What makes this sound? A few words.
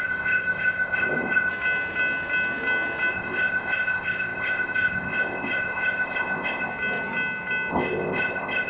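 crossing bell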